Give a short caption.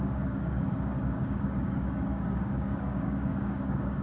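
Komatsu hydraulic excavator's diesel engine running steadily under load while it digs, a low even hum with no knocks or changes in pitch.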